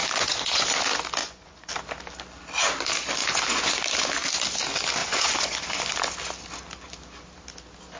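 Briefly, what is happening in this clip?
A small plastic-film Cabbage Taro snack bag being handled and torn open by hand. The crinkling and tearing come in long loud stretches with brief pauses.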